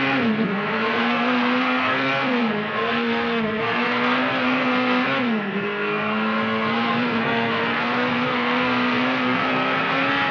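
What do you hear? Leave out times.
Peugeot 405 Turbo 16 rally car's turbocharged four-cylinder engine at full throttle, heard from inside the cockpit.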